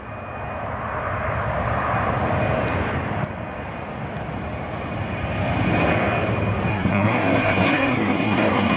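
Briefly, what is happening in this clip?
Twin-engine jet airliner flying low overhead.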